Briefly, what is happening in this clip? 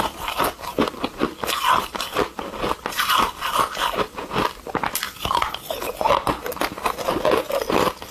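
Hard frozen ice cubes being bitten and chewed close to a clip-on microphone.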